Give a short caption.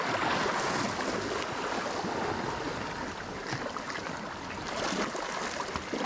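Small sea waves washing and splashing against shoreline rocks, coming in uneven surges, with wind rumbling on the microphone.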